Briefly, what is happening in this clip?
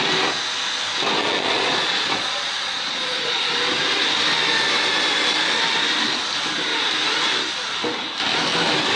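Small battery hand drill motor whirring almost without a break.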